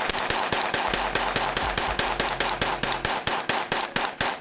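Semi-automatic rifle fired in a rapid string of shots, several a second, at steel plate targets; the firing stops about four and a half seconds in.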